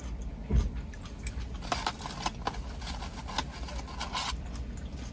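Handling of a plastic dipping-sauce cup and food packaging: a dull thump, then several light clicks and taps with a faint rustle, over a low steady hum.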